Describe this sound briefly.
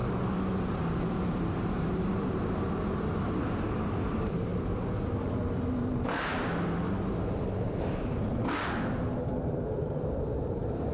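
Supermoto motorcycle engine running steadily at riding speed, ridden through a concrete tunnel and a corrugated metal culvert.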